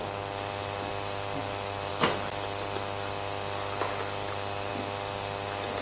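Steady electrical mains hum with a buzzy edge in the microphone and sound system. One short faint sound comes about two seconds in.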